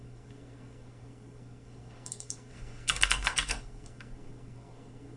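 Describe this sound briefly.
Typing on a computer keyboard in short, irregular bursts of key clicks.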